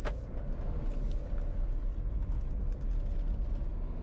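Tata Curvv's 1.5-litre four-cylinder turbo-diesel and road noise heard as a steady low rumble inside the cabin as the car drives off, with a single click about a quarter-second in.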